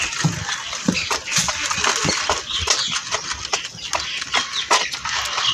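Calf suckling from a goat's teat: irregular wet sucking and smacking clicks, a few a second.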